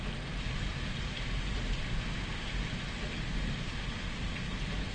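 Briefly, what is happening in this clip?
Steady noise of a night thunderstorm: a low rumble under an even hiss of rain and wind.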